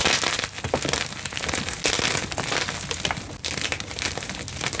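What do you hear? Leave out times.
Blocks of gym chalk being crushed close to the microphone: dense, continuous crunching and crumbling, with many small cracks packed together.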